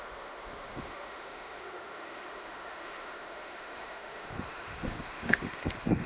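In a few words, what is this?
model airplane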